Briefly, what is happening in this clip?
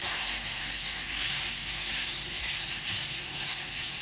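Whole shrimp sizzling in hot oil and garlic in a frying pan, stirred with a spatula that knocks sharply against the pan several times.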